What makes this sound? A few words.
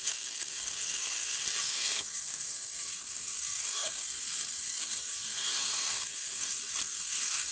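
grinder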